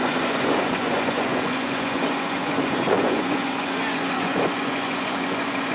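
Fire engine's engine running steadily at pumping speed, supplying charged hose lines: a steady hum under an even rush of noise.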